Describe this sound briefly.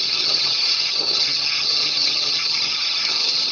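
Fuzz pedal with its feedback loop engaged, self-oscillating into a loud, harsh, steady noise with a high whine on top.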